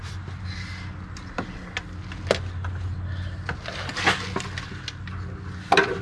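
Several scattered sharp clicks and knocks of tools and parts being handled at a car's engine, the strongest near the end, over a steady low hum.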